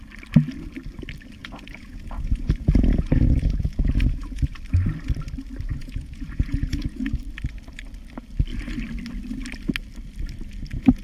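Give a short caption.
Muffled underwater water noise picked up by a submerged camera: irregular low surges of moving water with scattered sharp clicks.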